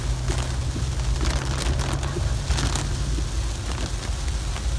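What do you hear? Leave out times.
Car cabin noise while driving through heavy rain.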